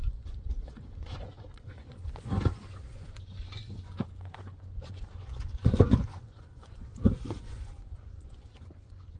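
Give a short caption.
Scattered knocks, thumps and scrapes of hand block-laying work on a concrete-block wall.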